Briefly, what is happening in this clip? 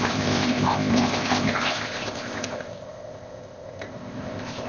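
Kuppet twin-tub portable washing machine's wash tub agitating towels in soapy water: churning, sloshing water over a steady motor hum.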